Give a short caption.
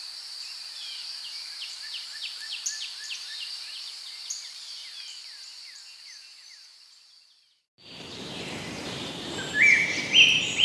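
Natural outdoor ambience: a steady, high insect drone with birds chirping and trilling over it, some in quick rapid runs.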